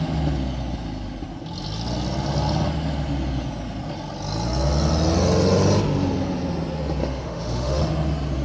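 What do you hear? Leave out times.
UAZ-469 engine revving hard in repeated surges, about five rises and falls, as its wheels spin in deep mud while it is pulled on a tow line.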